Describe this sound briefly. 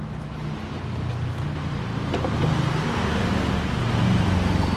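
Cordless track saws run free with no load: first a lower, steadier running sound.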